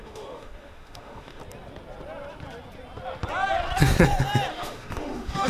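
Men's voices talking and calling out on an outdoor basketball court, louder about two-thirds of the way in, with a few short sharp ball bounces in between.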